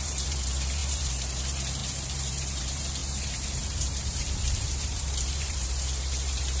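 Heavy rain pouring steadily onto the road and pavement, with water running and dripping off the eave of a porch roof.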